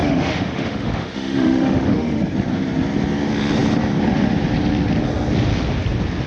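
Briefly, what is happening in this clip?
Motocross dirt bike engine being ridden hard, revving up and easing off again and again, its pitch climbing and falling with throttle and gear changes.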